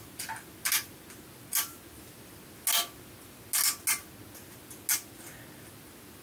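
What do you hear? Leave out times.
Irregular small sharp clicks and taps, some in quick little clusters, from a small tool prying at the plastic carbon brush holder of a Hoover Turbopower vacuum cleaner motor while working a carbon brush out. The brush won't come free, and he thinks it might be jammed.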